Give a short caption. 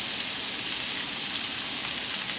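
Steady, faint hiss with a few soft ticks.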